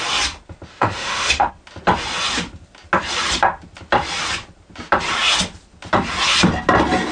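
Hand plane shaving a wooden board in repeated push strokes, roughly one a second.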